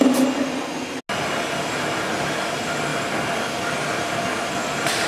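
Automatic can-making press running: a steady mechanical din, cut off briefly about a second in, with two short hisses near the end.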